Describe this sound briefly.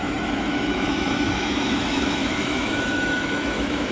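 엄선 robot vacuum cleaner running steadily as it drives itself back to its charging dock.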